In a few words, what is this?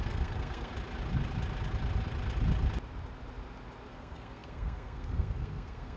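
reversing alarm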